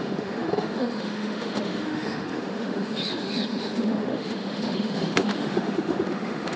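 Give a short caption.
Rock pigeons cooing in low, repeated calls as they feed.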